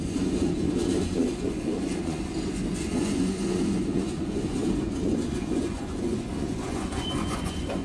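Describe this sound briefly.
Covered hopper grain cars of a freight train rolling past, a steady noise of steel wheels on rail that keeps up without let-up.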